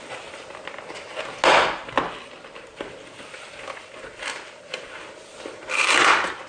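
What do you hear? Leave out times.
A Bell Broozer motorcycle helmet's fabric liner and cheek pads being handled: continual fabric rustling, with several louder, short, sharp tugging sounds as pads are pulled from the shell and pressed back into place.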